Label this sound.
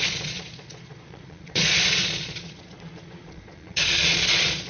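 water sizzling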